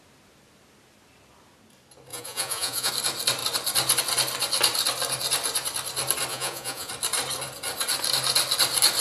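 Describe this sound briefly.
A metal scraper blade scraping flaking surface rust off a rusted steel knife blade.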